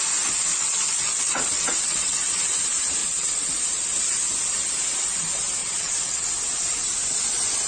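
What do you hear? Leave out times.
Milk hissing and sizzling in a hot pan of grated beetroot, the hiss slowly dying down as it heats through. A couple of light clicks.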